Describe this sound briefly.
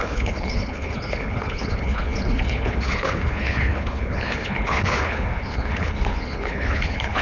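Wire birdcage and clay nest pot being handled: scattered clicks, rattles and scrapes as a hand reaches in to take out the baby budgies.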